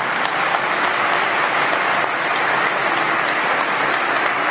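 Members of parliament applauding, with many hands clapping together in a dense, steady round of applause.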